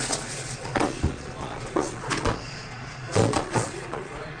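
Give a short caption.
A box of Panini Immaculate baseball cards being opened and handled: an irregular run of light clicks, taps and rustles of cardboard and plastic packaging.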